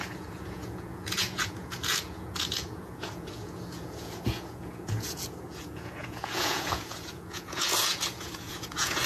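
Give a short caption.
Green husks being torn and stripped off fresh ears of corn by hand: irregular crisp rips and rustling.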